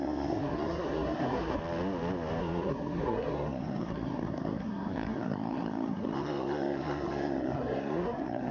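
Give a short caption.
Dirt bike engine being ridden hard, revving up and down over and over, its pitch climbing and dropping with throttle and gear changes.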